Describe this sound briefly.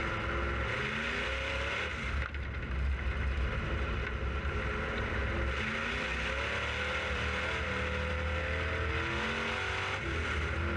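Dirt-track race car engine heard from inside the cockpit at racing speed, running loud. Its pitch rises and falls again and again as the throttle goes on and off.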